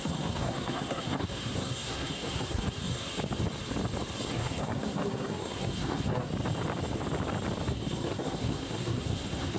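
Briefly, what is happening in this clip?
Eurocopter EC120 Colibri helicopter running on the ground with its main rotor turning. The Arrius turboshaft and fenestron tail rotor give a steady rushing noise with a constant high whine over it.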